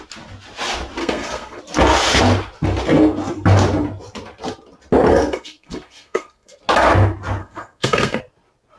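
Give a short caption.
Sheet-metal LED backlight tray of an LG 42LN540V TV being handled and laid flat on a foam-covered board: a string of irregular clunks and rustles.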